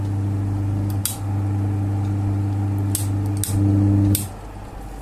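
Three-speed cooler fan motor running with a steady electrical hum while its rotary speed switch is turned by hand. The switch clicks about five times as it steps through positions, the hum breaking briefly at some clicks and dropping away near the end.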